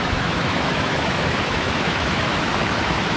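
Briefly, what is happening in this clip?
Small stream of water cascading down a rocky slope in little falls, a steady rushing splash.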